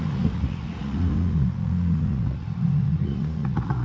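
A motor vehicle's engine running close by in street traffic, a steady low rumble. Near the end, a few sharp clicks and a knock as the camera and its tripod are handled.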